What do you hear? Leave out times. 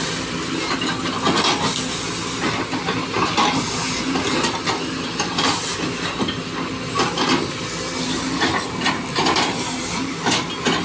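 SANY SY215C crawler excavator's diesel engine running steadily under load, with irregular sharp cracks, snaps and knocks as its bucket pushes over and breaks up oil palm trunks and fronds.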